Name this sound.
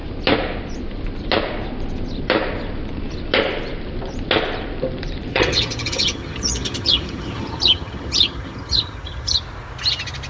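mallet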